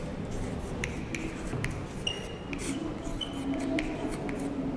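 Chalk writing on a blackboard: scattered taps and short scratching strokes as letters are written. A few brief high-pitched squeaks are heard.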